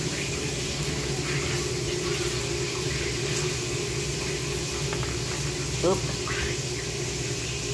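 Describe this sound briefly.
Dishwasher running, a steady rush of spraying water over a low, even hum of its motor. A few light clicks of plastic Lego Technic pieces being handled.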